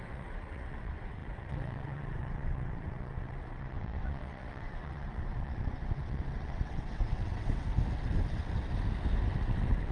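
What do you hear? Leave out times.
Street traffic heard from a moving bicycle: cars and motor scooters running close by, with wind rumbling on the camera's microphone.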